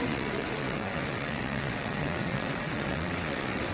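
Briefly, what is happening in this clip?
Steady whir and air rush of a roll-to-roll film comma coating line running, with its dryer zone fans blowing; an even noise with no change in level.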